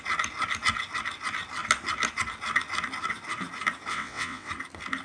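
A metal spoon stirring thick, foamy slime in a glass bowl, with rapid, irregular scraping and clicking against the glass.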